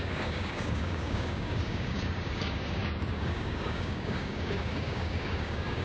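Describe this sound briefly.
Freight trains passing on a mountain grade: a steady low rumble of diesel locomotives and rolling freight cars, with the clickety-clack of wheels on rail joints.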